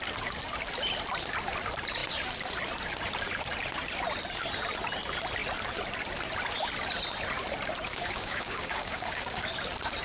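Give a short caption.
Steady trickling, running water with short, high bird chirps scattered through it and occasional sharp clicks.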